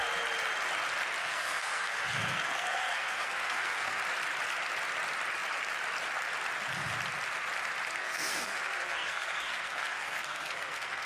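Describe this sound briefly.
Large audience applauding steadily.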